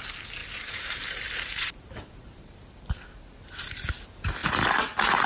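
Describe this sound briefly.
Foam beads poured from a plastic bottle into a glass dish of slime, heard as spells of dry, steady hiss, between sharp clicks and crinkles from plastic containers being handled.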